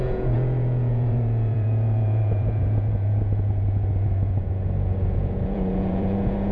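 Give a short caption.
Yamaha Niken GT's 847 cc three-cylinder engine, with its stock exhaust, running on the move.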